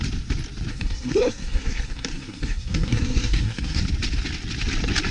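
Mountain bike rattling and rumbling down a rough, snowy track, with many small knocks from the bike and tyres over the ruts. One brief rising-and-falling tone comes about a second in.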